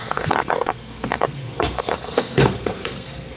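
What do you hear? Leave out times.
Handling noise of a clear plastic jar of dry cereal being moved about: a quick irregular run of clicks, knocks and rustles as the jar and its lid are handled and the cereal shifts inside.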